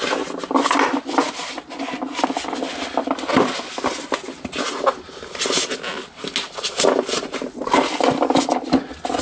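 Hands handling a plastic air-filter housing and a paper filter element: irregular light clicks, taps and rustles, with the sharpest knocks about three seconds in and again about six seconds in.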